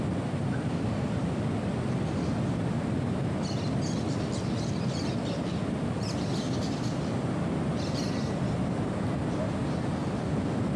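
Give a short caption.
Pacific Ocean surf breaking on a beach.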